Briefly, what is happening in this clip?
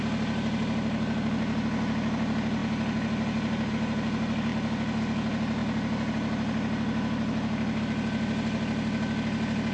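Kubota BX23S tractor's three-cylinder diesel engine running steadily.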